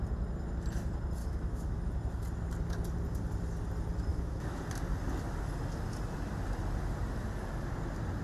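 Steady low rumble of distant road traffic, with a few faint ticks.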